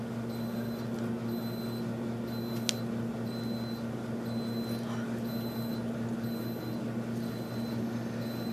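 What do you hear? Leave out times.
Steady low hum with a few brief crinkles and clicks of a chocolate bar's paper-and-foil wrapper being handled.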